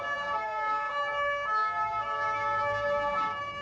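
Two-tone emergency vehicle siren, the French 'pin-pon' type, alternating between a high and a low note about every half second. A fainter tone glides downward in pitch during the first couple of seconds.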